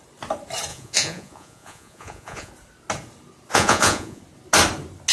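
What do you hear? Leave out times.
A wooden spoon stirring cabbage in a pot, knocking and scraping against the pan in a string of clicks.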